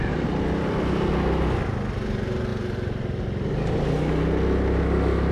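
A vehicle engine running while driving, a steady low hum with road noise, getting a little louder about three and a half seconds in.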